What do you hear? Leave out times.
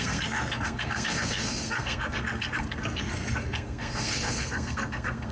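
A coin scraping the scratch-off coating of a lottery ticket in quick, repeated short strokes, faint.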